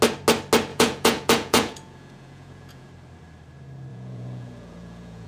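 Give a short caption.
Corded angle grinder with a wire wheel running on a rusty brake hub and rotor.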